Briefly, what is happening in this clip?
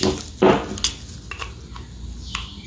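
Sharp clicks and knocks of a Sig P365 pistol magazine, its base plate and a small punch being handled.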